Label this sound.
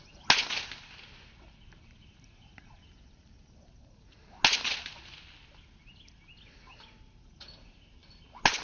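crack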